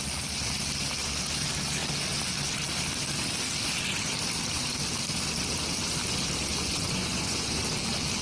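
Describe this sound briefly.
Water running steadily out of the open end of a garden hose, splashing onto the grass and soil.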